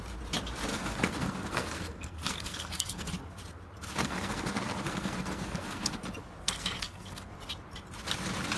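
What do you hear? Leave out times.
Pieces of charcoal clinking and clattering as they are dropped by hand into a metal charcoal dome on a kettle grill's grate, in irregular bursts with a few louder knocks.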